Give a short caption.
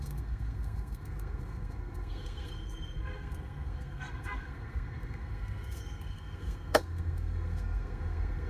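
Steel cleaver mincing garlic on a thick round wooden chopping board.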